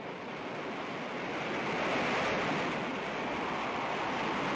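Storm-driven sea: heavy waves rushing and breaking under high wind, a steady roar of noise that swells about two seconds in and again near the end.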